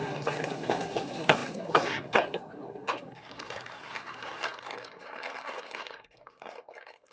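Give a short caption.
Battered crappie fillets deep-frying in hot oil in a cast-iron Dutch oven.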